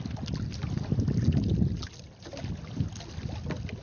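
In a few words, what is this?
wind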